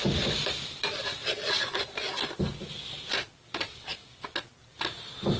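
Spoon and bowl handling: light clicks, ticks and scraping of a spoon against a bowl as rose water is added to gram flour, with one sharper clink about three seconds in.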